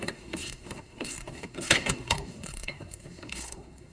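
Hand ratchet clicking in short, uneven strokes as it backs the nut off a front sway bar end link, with locking pliers holding the link so the stud can't spin. The loudest click comes about two seconds in.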